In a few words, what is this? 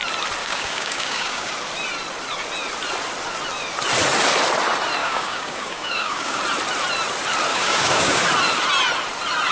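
waves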